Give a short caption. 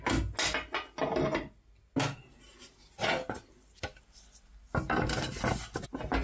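Steel plow parts being handled and fitted together by hand: scattered knocks, scrapes and rubbing.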